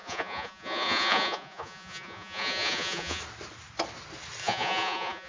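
Rubbing and scraping with a few sharp clicks, the loudest about a second in: a fuel transfer pump and its mounting bolt being worked into place against a diesel engine by hand.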